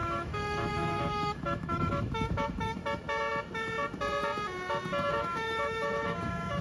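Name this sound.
bus horn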